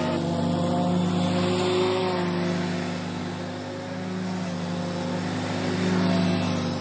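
Scag Turf Tiger II zero-turn mower's engine running steadily while mowing, a deep even hum that grows louder about six seconds in as the mower comes close.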